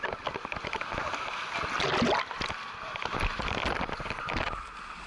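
Pool water splashing and sloshing right at the camera, with a louder rush of splashing about one and a half seconds in.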